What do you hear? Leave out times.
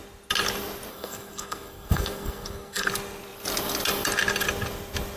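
Stainless-steel sanitary fittings clinking and rattling as a turbine meter is handled and fitted with tri-clamps: irregular sharp metal clicks in clusters, with short pauses between them.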